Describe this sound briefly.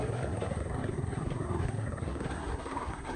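Motorcycle on the move: engine running under heavy wind rush on the microphone.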